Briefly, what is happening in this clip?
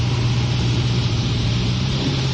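Cessna 150's Continental O-200 four-cylinder engine and propeller droning steadily, heard from inside the cockpit.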